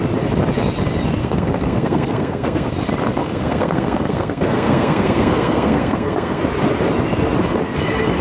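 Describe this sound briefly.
Steam-hauled passenger train running along the track, heard from a coach close behind the 4-8-2 steam locomotive: a steady rumble and clatter of wheels on rails.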